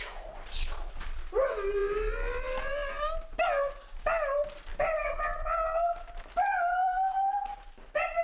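Dog howling: after two short breathy huffs, a string of long rising howls, the first about two seconds long, then shorter ones that break off and start again.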